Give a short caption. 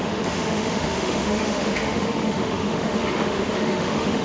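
Steady mechanical hum of commercial kitchen machinery and ventilation, with a few light clatters.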